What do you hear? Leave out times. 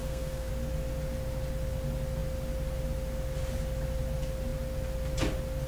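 A steady pure tone held at one unchanging pitch, over a low hum.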